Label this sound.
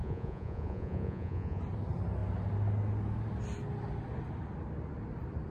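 vehicle engine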